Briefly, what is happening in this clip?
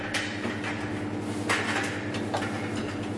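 Scattered metal clinks and knocks from the chain-hoist chains and hardware around a hoisted truck gearbox, over a steady low hum.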